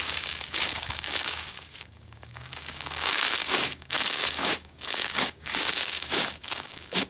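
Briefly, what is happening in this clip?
Crunchy slushy slime packed full of beads being squished and pressed by hand, crunching in repeated irregular bursts, with a brief pause about four-fifths through.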